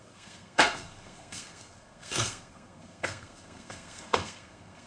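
Four short knocks and taps spread over about four seconds, the first the loudest, with quiet room tone between them.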